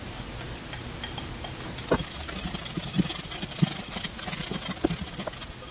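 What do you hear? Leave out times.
A utensil stirring batter in a stainless steel mixing bowl.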